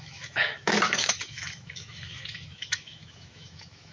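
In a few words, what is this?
footsteps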